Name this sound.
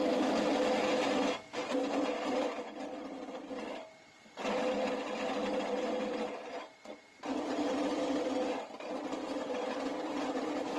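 training wheels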